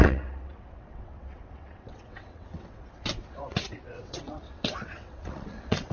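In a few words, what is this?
car boot lid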